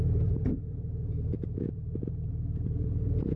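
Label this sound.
car engine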